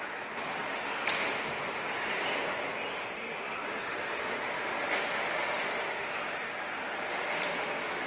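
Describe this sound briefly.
Magnetar heavyweight combat robot's brushless drive motors running as it drives and turns on the arena floor, held down by magnets, with a few sharp knocks along the way.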